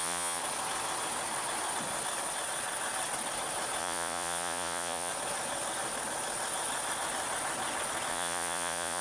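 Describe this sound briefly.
Semi truck's diesel engine idling steadily, heard with the hood open.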